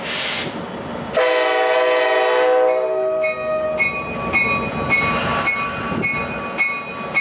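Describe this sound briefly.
EMD F59PHI diesel locomotive arriving on a passenger train: a short blast of its multi-chime horn.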